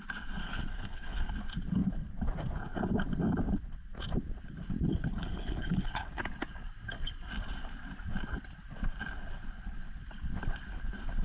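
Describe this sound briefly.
Underwater sound picked up by a diver's camera: scattered low knocks and thumps of hands working on the seabed.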